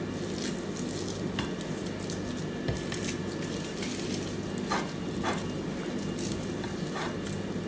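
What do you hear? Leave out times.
Hands squeezing and rolling spiced minced meat into balls on a plate: soft squishing with scattered light taps, over a steady low hum.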